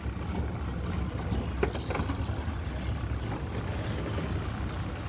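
40 hp Yamaha outboard motor idling steadily, with a couple of short knocks about two seconds in.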